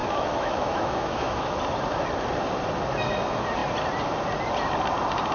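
Waterfowl calling on open water, over a steady background din, with faint short chirps of small birds.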